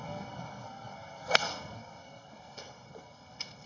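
A golf iron striking the ball out of dry, crunchy rough: one sharp, crisp strike about one and a half seconds in, over a steady outdoor background.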